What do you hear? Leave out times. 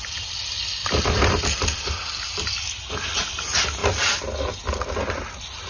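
Handheld pump sprayer spraying water onto a Jeep's door seams and windshield.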